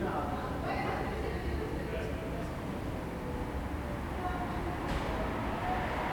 Ascolto il tuo cuore, città, I listen to your heart, city. Several chapters **SCROLL DOWN FOR ALL RECORDINGS** - Round midnight students at college in the time of COVID19: Soundscape
"Round midnight students at college in the time of COVID19": Soundscape
Chapter CXXXVI of Ascolto il tuo cuore, città. I listen to your heart, city
Thursday, October 21st 2020, six months and eleven days after the first soundwalk (March 10th) during the night of closure by the law of all the public places due to the epidemic of COVID19.
Start at 11:36 p.m. end at 00:07 a.m. duration of recording 30’41”